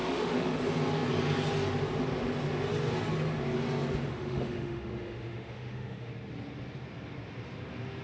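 A pack of IMCA stock cars' V8 engines running hard under acceleration on a dirt oval, pulling away on a green-flag restart. The sound is loud at first and fades about halfway through as the field moves off down the straight.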